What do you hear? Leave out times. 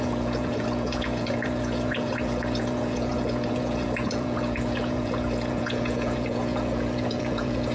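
Aquarium water trickling steadily, with small scattered ticks and drips over a steady low hum of tank equipment.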